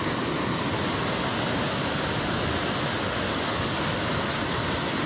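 Storm floodwater rushing in a muddy torrent, a loud, steady rush of water without a break.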